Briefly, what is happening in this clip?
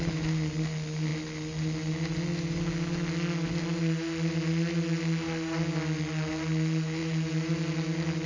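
DJI F450 quadcopter's motors and propellers, heard from a camera mounted on the drone.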